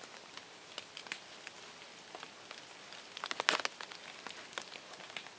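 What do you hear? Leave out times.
A tinder bundle of dead plant leaves and birch bark catching fire from a friction-fire ember: scattered small crackles and pops over a faint hiss.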